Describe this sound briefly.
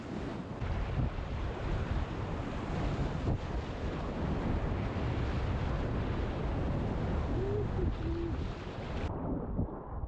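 Rushing whitewater with wind buffeting the microphone.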